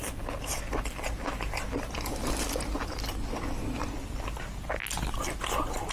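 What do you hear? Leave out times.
Close-miked eating by hand: chewing and biting with crunches, mixed with the clicks and scrapes of fingers working rice and curry on a steel plate.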